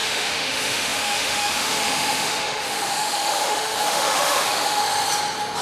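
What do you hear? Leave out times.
Steady hum of workshop machinery.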